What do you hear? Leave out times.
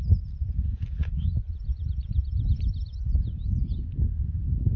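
Wind buffeting the microphone with a loud, uneven low rumble, while small songbirds sing over it.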